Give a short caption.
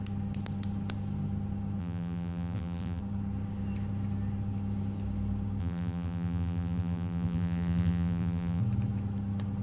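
Outside micrometer being closed on the thin wall of a copper cone.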